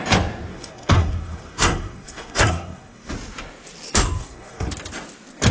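Footsteps climbing mountain stairs, hard footfalls landing in a steady rhythm about every three-quarters of a second.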